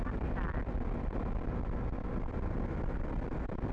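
Steady wind rush over the microphone of a moving Yamaha MT-25 motorcycle, with the bike's engine and road noise underneath.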